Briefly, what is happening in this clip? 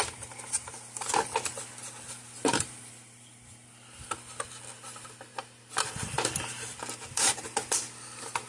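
Irregular clicks, taps and knocks of a small circuit board and its wires being handled and pushed into the plastic case of a Gallagher M800 fence energizer, over a low steady hum.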